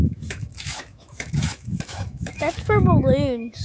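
A boy's voice, speaking indistinctly, ending about three seconds in with a wavering, drawn-out vocal sound.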